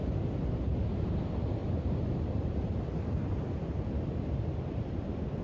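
Pacific Ocean surf breaking and washing up on a sandy beach: a steady, unbroken rush with most of its weight in a deep low rumble.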